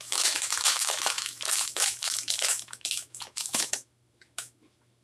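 Plastic snack pouch crinkling as a hand rummages inside it for a piece; the crinkling stops about four seconds in.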